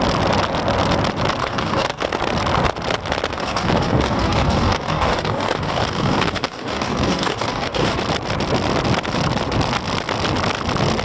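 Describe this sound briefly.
Steady rush of wind on the microphone of a camera on a moving bicycle, with a few brief dips in level.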